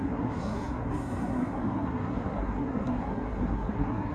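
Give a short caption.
Steady low rumble and hum of an underground metro station, with a constant drone and no rise or fall in level.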